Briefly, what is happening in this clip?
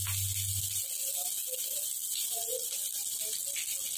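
Chopped onions sizzling in hot oil in a kadai, with mustard seeds already spluttered in it: a steady frying hiss.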